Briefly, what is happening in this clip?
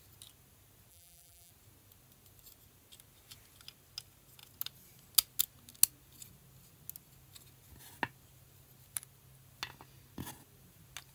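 LEGO Technic plastic beams and pins being handled and pressed together, giving scattered sharp clicks and snaps in irregular clusters.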